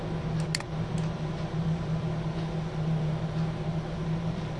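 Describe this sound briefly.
Steady low hum with hiss, the background noise of a computer or room mic.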